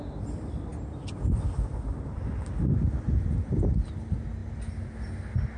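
Low, steady rumble of a distant diesel passenger locomotive approaching slowly, with a faint steady hum coming in about four seconds in. Several short low thumps break through, the loudest about one and a half seconds in.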